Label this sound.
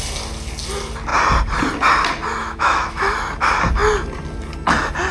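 human breathing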